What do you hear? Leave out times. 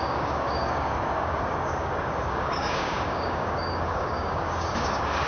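Small birds chirping and calling: short high peeps, a few quick falling chirps and several brief rattling trills, over a steady rushing background noise.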